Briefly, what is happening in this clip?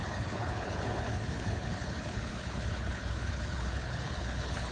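Mitsubishi Minicab kei truck's small engine idling steadily.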